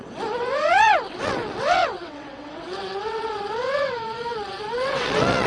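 A motorcycle engine revving, its pitch rising and falling with the throttle: two quick sharp rises and falls about a half and one and a half seconds in, then a wavering, held pitch.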